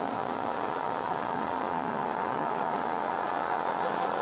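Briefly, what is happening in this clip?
Gauge One model train running along the track.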